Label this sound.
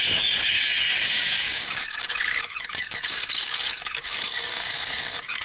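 bandsaw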